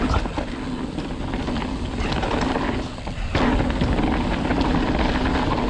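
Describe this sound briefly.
Ibis Ripmo AF mountain bike rolling fast down a dirt singletrack: knobby tyres humming and crunching over the trail.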